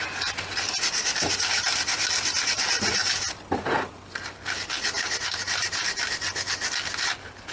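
Rapid back-and-forth scrubbing of a small greasy metal part with a scourer, in two runs of quick strokes with a brief pause about three and a half seconds in.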